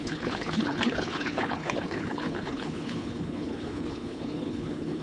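Sauce shaken and poured out of a glass bottle, with small faint clicks and dribbles over a steady low kitchen hum.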